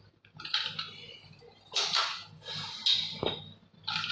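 Small plastic parts of a flush-tank inlet valve being handled and worked loose by hand: a few short scrapes and rustles and one sharp click about three and a half seconds in.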